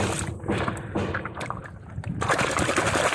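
Muddy water sloshing and splashing as a hand scrubs a toy truck vigorously in a shallow pool. It comes in two bouts with a short lull about halfway through.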